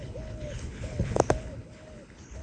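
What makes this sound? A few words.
bird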